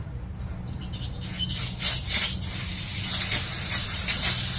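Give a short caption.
Aerosol can of carburetor cleaner spraying onto a removed cylinder head.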